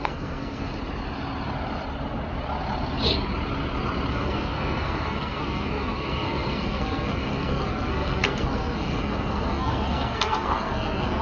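City street traffic: a steady rumble of passing cars and buses that grows slightly louder, with a few sharp clicks.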